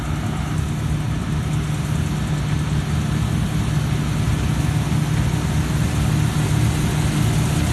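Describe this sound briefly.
Claas combine harvester running in a wheat field, its diesel engine and threshing machinery making a steady hum that grows louder as it approaches.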